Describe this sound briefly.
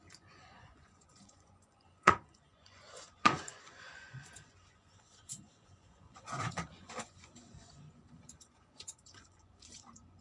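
Rice and curry being mixed and eaten by hand from a plate.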